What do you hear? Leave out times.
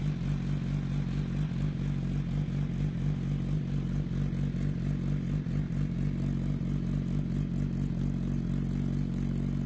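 Suzuki GSX-R1000 inline-four fired up through a short aftermarket slip-on silencer.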